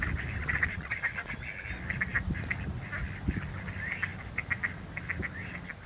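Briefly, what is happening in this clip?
Mallard ducks calling on a pond, a dense run of short quacks and chatter that keeps going throughout.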